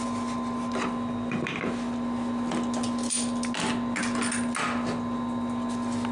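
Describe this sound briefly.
Wooden blocks and metal clamps knocking and clattering on a workbench in irregular clusters, over a steady machine hum.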